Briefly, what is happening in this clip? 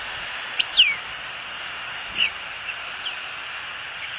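A bird's short whistled calls, each sliding quickly down in pitch, several times, some in close pairs, over a steady faint hiss.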